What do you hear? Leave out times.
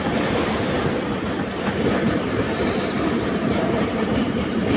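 A string of coupled PKP Cargo ET42 "Czapajew" twin-section electric locomotives rolling past, wheels clattering over the rails.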